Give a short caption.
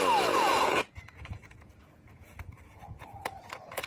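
Angle grinder motor driving the blade of a homemade pot mixer.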